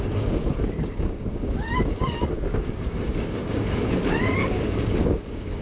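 Heavy wind rushing over the microphone of a rider on a moving amusement ride, a dense low rumble throughout. Short yells from riders break through about two seconds in and again a little after four seconds.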